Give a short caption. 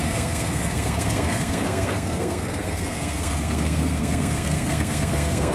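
Supercharged V8 of a 1974 Camaro pro street car idling loudly.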